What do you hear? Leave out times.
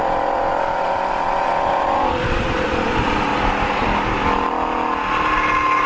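Ford Mustang engine heard from inside the cabin, accelerating hard on a track lap and rising in pitch through the revs.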